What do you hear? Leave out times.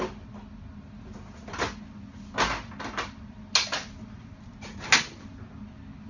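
Scattered clicks and knocks of objects being handled.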